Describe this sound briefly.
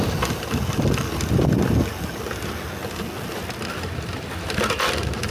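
Bicycle rolling along a concrete path: a steady low tyre rumble with wind on the microphone, broken by scattered sharp clicks and rattles and a couple of louder low bumps.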